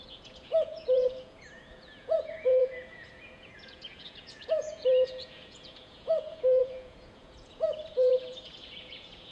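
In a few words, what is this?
cuckoo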